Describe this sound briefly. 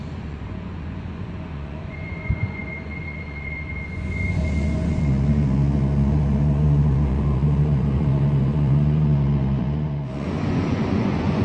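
Transit buses running in the terminal.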